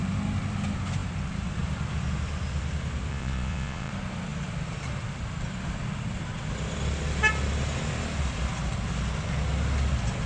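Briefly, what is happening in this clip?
Road traffic at a railway level crossing: motorcycle, minibus and truck engines running steadily as they pass at low speed, with horn toots.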